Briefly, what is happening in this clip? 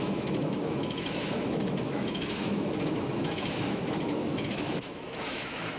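Steam locomotive heard from inside its cab while moving: a steady rumble with fast metallic rattling and clicking.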